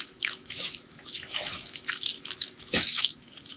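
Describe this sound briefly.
Close-miked eating: irregular biting, chewing and wet mouth clicks, along with the squish of fingers mixing curry-soaked rice.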